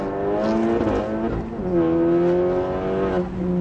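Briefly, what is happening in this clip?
Honda Civic Type R FK2's turbocharged 2.0-litre four-cylinder engine accelerating hard through an Armytrix full exhaust system.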